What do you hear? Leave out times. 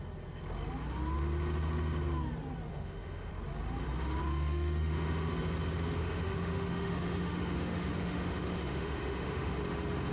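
Dennis Trident 2 double-decker bus's diesel engine and driveline, heard from inside the passenger saloon: it speeds up with a rising pitch.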